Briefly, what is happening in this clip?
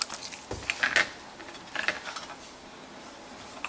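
A few scattered clicks and light clatters as a plastic microwave stirrer cover with its metal stirrer blade is handled.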